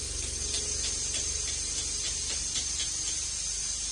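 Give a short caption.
Steady hiss of compressed air leaking from the air hose and impact gun fittings, a sign of an air leak in the line.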